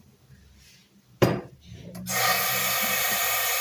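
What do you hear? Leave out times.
Hand dishwashing: soapy water splashing and plastic and enamel dishes being handled in a run of loud, irregular bursts.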